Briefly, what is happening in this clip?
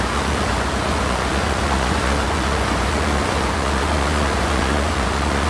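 Lycoming O-320 four-cylinder aircraft engine of an RV-7A running steadily on a ground run-up, its propeller blast rushing over the microphone.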